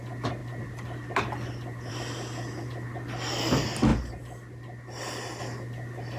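Nasal breathing close to the microphone, several short hissy breaths, over a steady low hum. A couple of small clicks come early, and a low thump comes a little before the middle.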